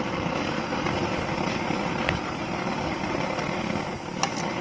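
A large aluminium pot boiling hard on a gas burner: a steady low rumble of flame and bubbling, with a faint click of the metal ladle against the pot about two seconds in and again near the end.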